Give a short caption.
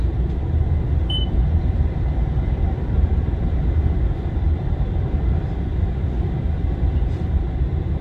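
Traction elevator car riding up an express run, heard from inside the car: a steady low rumble of the car travelling in the hoistway.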